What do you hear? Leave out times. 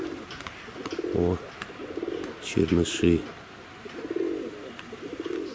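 Domestic pigeons cooing close by.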